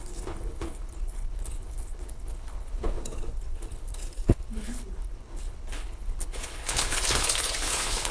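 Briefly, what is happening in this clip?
Water boiling in pans on a gas hob with broccoli cooking, a steady hissing bubble.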